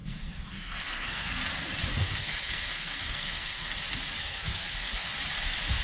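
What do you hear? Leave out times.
Monkfish fillets sizzling as they sear in a hot frying pan.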